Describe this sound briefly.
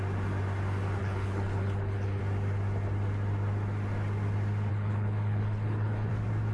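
Diesel bus engine droning steadily under way, heard from on board.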